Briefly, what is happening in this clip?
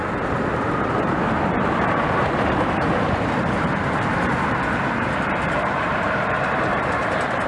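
A heavily loaded cargo truck and a DLTB Co. intercity coach pass close by, with diesel engines and tyres on the road.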